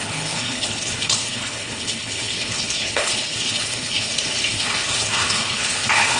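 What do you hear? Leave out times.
Chopped onions and curry leaves sizzling in hot oil in a metal kadai, stirred with a slotted steel spatula that scrapes and clinks against the pan.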